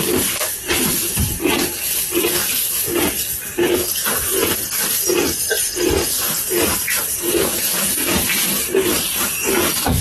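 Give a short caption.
Miniature donkey chewing a mouthful of hay.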